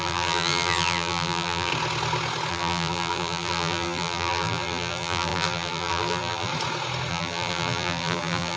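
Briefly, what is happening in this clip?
Engine running steadily at idle, a low even hum.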